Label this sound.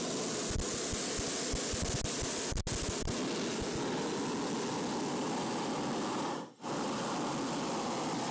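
balloon burner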